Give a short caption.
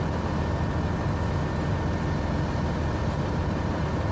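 Kenworth W900 mixer truck's Cummins ISM 350 diesel engine running.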